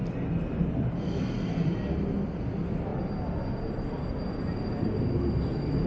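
Moscow Metro train running in the station: a steady low rumble of the moving train, with a thin high squeal coming in about a second in and holding steady.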